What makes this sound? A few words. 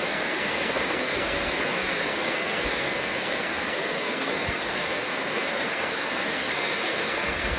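rain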